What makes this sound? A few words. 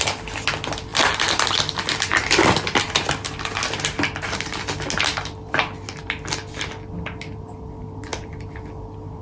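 plastic packaging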